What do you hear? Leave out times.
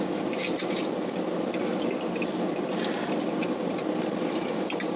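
Soft scattered clicks and mouth noises of eating a piece of stuffed-crust pizza dipped in sauce, over a steady low hum in a car's cabin.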